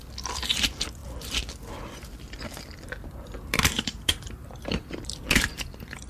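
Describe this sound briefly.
Close-miked biting and chewing of a large sausage with its casing on: irregular crisp clicks and crackles through steady mouth sounds.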